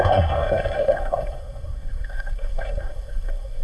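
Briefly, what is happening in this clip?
Underwater swimming-pool ambience: muffled churning and bubbling of water stirred by a swimmer, coming and going in stretches.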